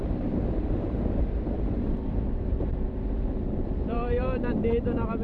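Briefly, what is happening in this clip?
Kawasaki Ninja 400's parallel-twin engine through an HGM performance exhaust, running steadily while the bike is ridden on the road, under heavy wind noise on the helmet microphone.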